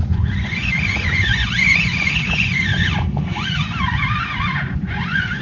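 Spinning reel being cranked in, its gears giving a high whine that wavers and swoops up and down with the turns of the handle, with a short pause just past halfway.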